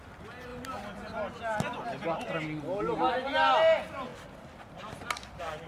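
Men's voices calling out across a football pitch, loudest around the middle, with a few sharp knocks of the ball being kicked.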